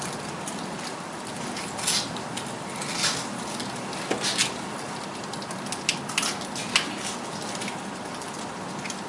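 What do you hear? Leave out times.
Scattered short crinkles and crackles of plastic packaging being handled, over a steady room hiss.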